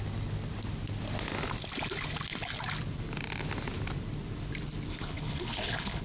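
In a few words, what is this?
fish splashing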